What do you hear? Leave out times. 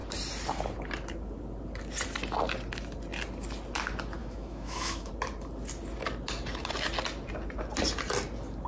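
A plastic stick sachet being crinkled and torn open by hand, with scattered small clicks and rustles.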